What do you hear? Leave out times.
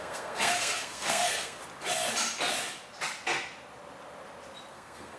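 Workshop background noise.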